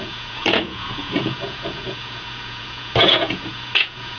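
Sharp metal clicks and taps of pliers and small steel parts being handled on a tabletop while pins are worked out of a Daisy 880 air rifle's trigger assembly: one click under a second in, a short cluster about three seconds in, and another sharp click just after, over a faint steady hum.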